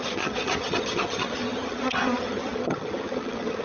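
Honeybees buzzing around an opened hive while a bee smoker's bellows puffs smoke over the frames in a quick run of short strokes during the first second and a half. A sharp click comes about two seconds in and a short knock a little later.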